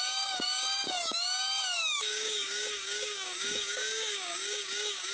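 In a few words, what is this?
woodworking tools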